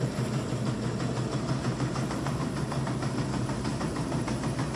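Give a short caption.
Rice combine harvester running steadily as it cuts and threshes the crop, a continuous engine drone.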